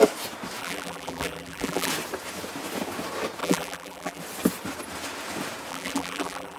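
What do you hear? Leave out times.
Moulded car carpet being pulled, pressed and dragged into place over the bare metal floor of an Austin Maestro: irregular rustling and scraping, with scattered knocks and a couple of sharp clicks.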